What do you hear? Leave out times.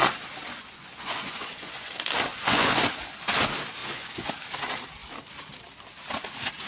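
Plastic bubble wrap crinkling and rustling continuously as it is handled and wrapped around an item, with frequent sharp crackles.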